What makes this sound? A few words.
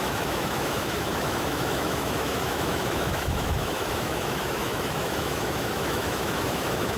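waterfall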